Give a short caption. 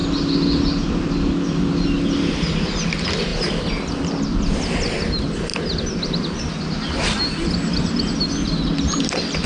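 Open-air ambience with small birds chirping and an on-and-off faint low hum.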